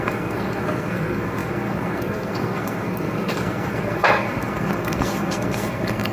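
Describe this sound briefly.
Melted butter in a wok over a low flame, faintly crackling under a steady low hum, while thick cream is squeezed from a carton into it.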